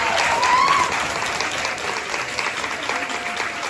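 Audience applauding, with a few voices calling out over the clapping in the first second.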